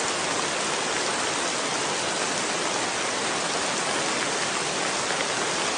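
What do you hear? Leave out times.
Heavy rain falling steadily, pattering on a concrete ledge and splashing into the puddles on it: an even, unbroken hiss.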